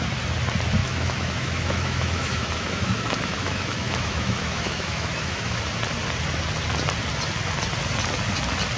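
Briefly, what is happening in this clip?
Steady rain falling on forest leaves, an even hiss with scattered drop ticks.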